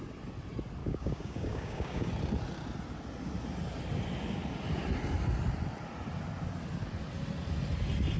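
Motorbike and car traffic running past on the road, a steady engine drone that swells about five and a half seconds in and again near the end, with wind buffeting the microphone.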